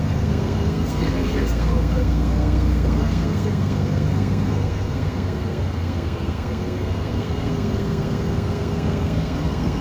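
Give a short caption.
City bus engine and drivetrain heard from inside the passenger cabin while it drives in traffic, a steady low rumble whose pitch rises and falls as the bus speeds up and slows.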